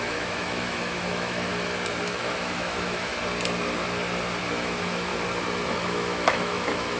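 A steady mechanical hum, with a soft thud at the start and a few light clicks as tool accessories are handled over a plastic tool case.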